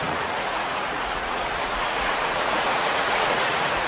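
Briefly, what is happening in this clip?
Steady rushing of small sea waves washing in, with wind on the microphone.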